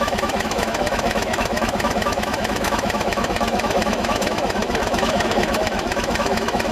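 1935 Jyden two-stroke, two-cylinder 20 hp diesel stationary engine running steadily, with a rapid, even beat.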